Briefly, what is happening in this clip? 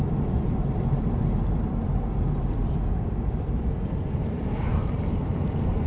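Road and engine noise inside a moving car's cabin: a steady low rumble, with oncoming cars swishing past a few times in the later part.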